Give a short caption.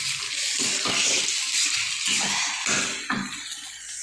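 A spatula stirring and mashing sabudana khichdi in a black kadhai, with irregular scrapes and clinks against the pan over the steady sizzle of frying.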